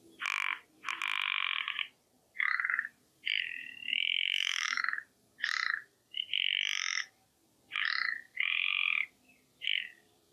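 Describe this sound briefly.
Rock ptarmigan calling: a series of about nine dry, rough croaks, some short and some drawn out, separated by brief pauses.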